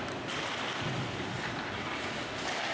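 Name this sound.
whistle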